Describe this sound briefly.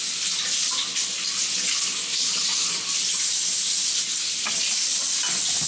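Kitchen faucet running into a stainless steel sink while juicer parts are rinsed and scrubbed under the stream, with a few knocks of the parts against the sink.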